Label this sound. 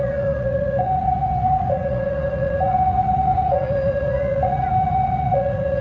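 crossing alarm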